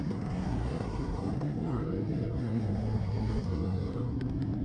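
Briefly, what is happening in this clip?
Dirt bike engine running loudly on a rocky trail climb, its pitch rising and falling with the throttle.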